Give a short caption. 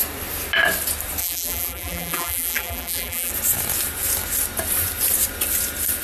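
Wooden rolling pin rolling dough on a floured marble countertop: soft rubbing with light knocks of the pin on the stone.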